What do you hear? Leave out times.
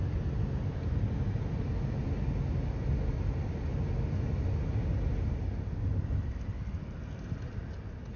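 Road and tyre noise heard from inside a moving car's cabin, a steady low rumble.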